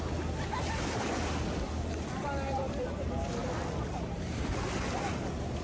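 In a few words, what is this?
ocean waves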